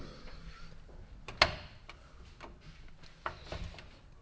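A few sharp clicks and knocks of kitchen things being handled while getting ready to cook, the loudest about one and a half seconds in.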